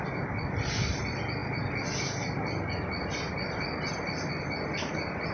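Outdoor ambience of insects chirping steadily in a high, pulsing tone over a steady background hiss, with two brief hissy bursts about one and two seconds in.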